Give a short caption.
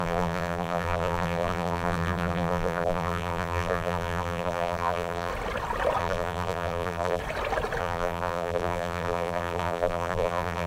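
Clear river water flowing over a stony bed, heard through a camera microphone underwater: a steady wash scattered with many small clicks and pops.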